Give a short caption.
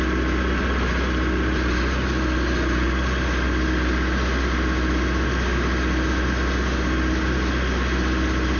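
Engine of an old Bobcat M970 skid-steer loader running steadily as it drives through snow, heard loud and close from inside its cab: a deep hum with a pulsing higher note.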